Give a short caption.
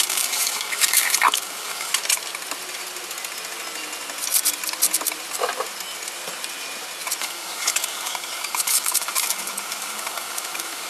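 Paintbrush laden with varnish stroking along a wooden handle: faint, irregular brushing scratches and light taps, in small clusters.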